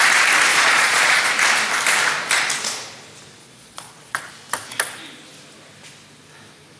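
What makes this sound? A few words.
applause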